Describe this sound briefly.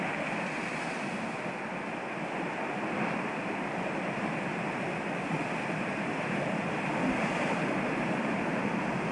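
Sea surf breaking on a rocky shore: a steady, continuous rush of waves.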